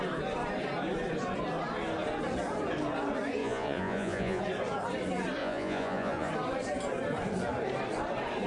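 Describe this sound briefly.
Many people talking at once in a large room: a steady crowd chatter with no single voice standing out.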